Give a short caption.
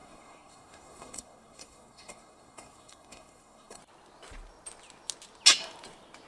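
Metal clanking.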